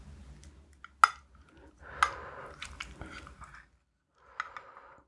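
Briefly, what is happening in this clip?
A wooden spoon scooping spicy braised cutlassfish stew into a stainless steel rice bowl.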